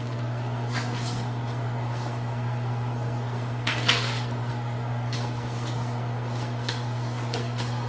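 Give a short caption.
Kittens tussling on a cardboard scratcher over a tile floor: scattered light scratches and soft knocks from claws and paws.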